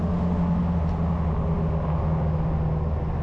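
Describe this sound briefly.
Steady riding noise of an e-bike cruising at about 18 mph: wind rush and tyre noise on pavement over a low, even hum.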